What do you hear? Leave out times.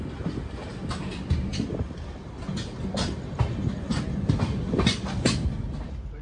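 Passenger train rolling slowly out of a station, its wheels clicking and knocking irregularly over rail joints and points above a steady low rumble.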